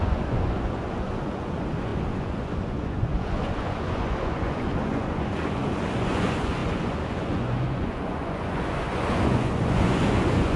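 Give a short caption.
Ocean surf churning and washing around the jetty rocks as a steady rush of foaming water.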